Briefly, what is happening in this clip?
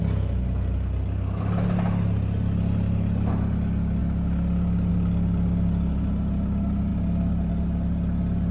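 Mercedes-AMG CLA 35's 2.0-litre turbocharged four-cylinder running steadily at idle through a 200-cell catless downpipe with the particulate filter deleted.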